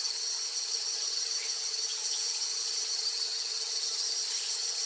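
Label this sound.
insects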